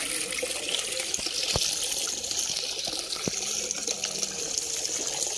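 Well water poured from a metal pail into a plastic water bottle, overflowing and splashing into the basin below; the steady pouring starts just after a sharp click.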